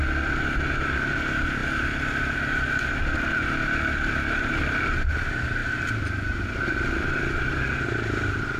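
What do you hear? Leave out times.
ATV engine running as the quad rides a rough trail, with a steady high whine throughout.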